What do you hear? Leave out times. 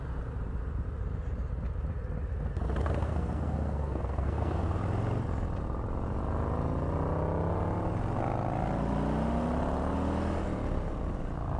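Harley-Davidson Milwaukee-Eight V-twin motorcycles accelerating from a stop, the engine note rising through each gear and dropping back at every upshift, over a steady low rush of wind and road noise.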